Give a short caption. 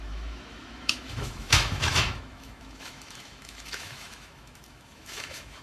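Plastic cable ties and metal wire lattice panels being handled while the panels are tied together.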